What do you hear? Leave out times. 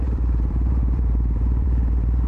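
Yamaha XT660Z Ténéré's single-cylinder 660 cc four-stroke engine running steadily while the motorcycle is ridden.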